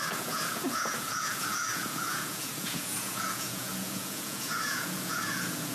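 Crows cawing, faint: a quick run of caws over the first two seconds, a pause, then a few more caws near the end.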